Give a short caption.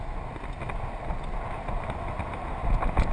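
A Mongoose bicycle being ridden over pavement, heard through a bike-mounted GoPro: a steady rumble of tyres and wind on the microphone, with frequent clicks and knocks as the bike and camera mount rattle over bumps and cracks.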